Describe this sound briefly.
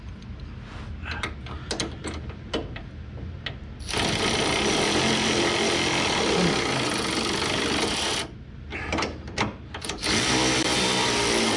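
Impact wrench run in three long bursts.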